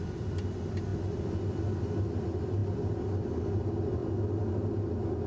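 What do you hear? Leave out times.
Steady low rumble of an A320 full flight simulator's cockpit engine and airflow noise, growing slightly louder as the landing gear is lowered.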